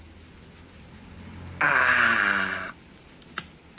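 Hand shears forced through a thick Sancang (Premna microphylla) bonsai branch. About two seconds in there is a loud strained noise lasting about a second, falling in pitch, then two sharp clicks as the cut goes through.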